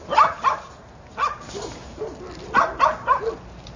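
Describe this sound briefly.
Small dog barking and yelping in short flurries of several quick barks each, as it is pulled along on a leash against its will.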